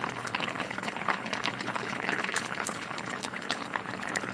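Thick, starchy spicy rice-cake soup simmering in a stainless steel pot, a dense run of small bubbling pops over a steady low hum, with a few louder clicks as a ladle serves from the pot.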